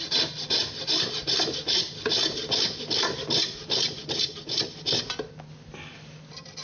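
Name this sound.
coping saw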